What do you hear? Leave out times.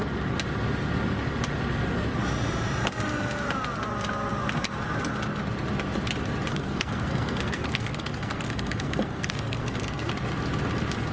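Heavy diesel engines of the recovery truck and an excavator running steadily during the lift, a continuous machinery drone.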